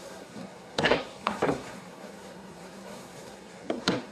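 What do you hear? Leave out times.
MDF boards knocking and sliding as they are handled on an MDF CNC waste board, several separate knocks.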